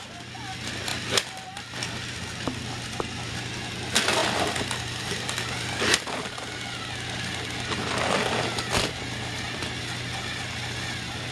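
Small battery-powered toy train motor whirring steadily as the engine runs along plastic track, with a few sharp clicks from the wheels and track.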